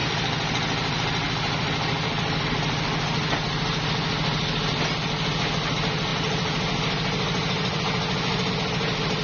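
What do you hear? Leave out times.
Sawmill band saw machinery running steadily with an unchanging engine-like hum while no log is being cut.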